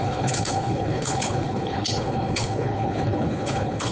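Wet lip smacks and finger-sucking clicks from someone eating buffalo wings and licking sauce off her fingers, several irregular smacks over a faint steady hum.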